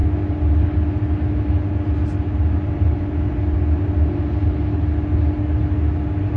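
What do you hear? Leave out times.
Inside a moving electric passenger train: a steady low running rumble with a constant hum at one unchanging pitch as it travels at even speed.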